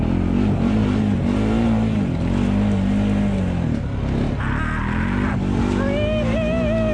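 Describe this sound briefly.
ATV engine running under throttle on a trail ride.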